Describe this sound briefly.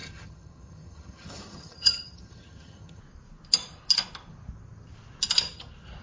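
A steel wrench clinking against the front suspension's bolts and steering knuckle: about half a dozen sharp metallic clinks at irregular intervals, a couple of them ringing briefly.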